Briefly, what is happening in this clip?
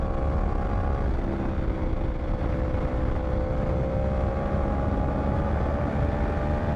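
Yamaha R1's crossplane inline-four running through an Austin Racing titanium exhaust under acceleration at highway speed.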